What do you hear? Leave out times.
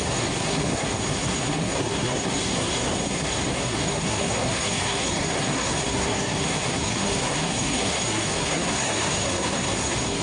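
A parked ATR 72's Pratt & Whitney PW127 turboprop running steadily on the ground: a continuous roar with a thin high whine on top. This is typical of an engine kept running in hotel mode with its propeller braked.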